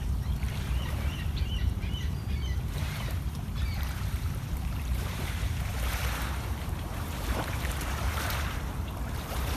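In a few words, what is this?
waves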